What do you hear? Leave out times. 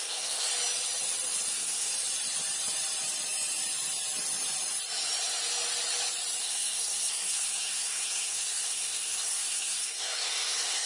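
Electric angle grinder cutting and grinding the profile of a thin steel knife blank, about 1 mm thick, throwing sparks. A steady high whine over a grinding hiss.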